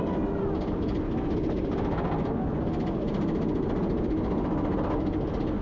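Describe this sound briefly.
B&M dive coaster train being hauled up its lift hill by the lift chain: a steady, loud mechanical rattle and rumble of the chain and train wheels on the track.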